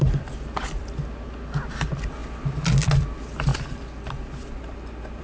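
Gloved hands handling and opening a cardboard trading-card box: scattered light clicks and taps, with the loudest pair of knocks about two and a half seconds in, over a low steady hum.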